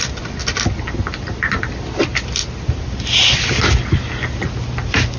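Grey cat crunching dry kibble, faint irregular clicks and crackles of chewing, a little louder about three and a half seconds in.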